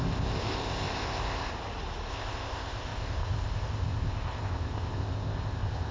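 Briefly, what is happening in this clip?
A 90 hp outboard motor driving a small boat under way, with water rushing along the hull and wind on the microphone.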